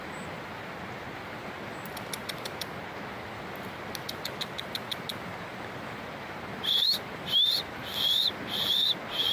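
Five short, high-pitched squeaky calls from an animal, each rising in pitch, about two every second, starting about six and a half seconds in. Before them comes a run of faint ticks over a steady hiss.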